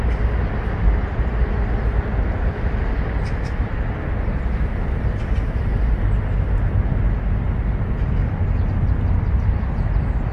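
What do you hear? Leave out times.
Steady outdoor background noise with a strong low rumble, and a few faint short high sounds now and then.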